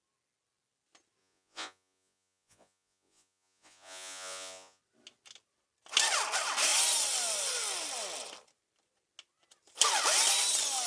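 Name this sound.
electric motor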